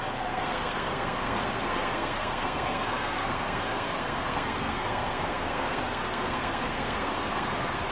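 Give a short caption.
Paseco PWA-3300 window air conditioner running in fan-only mode with the compressor off.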